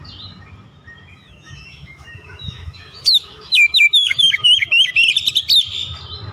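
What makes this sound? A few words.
magpie-robin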